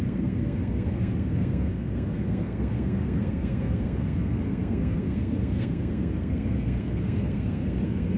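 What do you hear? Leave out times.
Cabin noise of an Airbus A350-1000 on its takeoff roll, heard from an economy seat: the Rolls-Royce Trent XWB engines at takeoff thrust make a steady deep rumble.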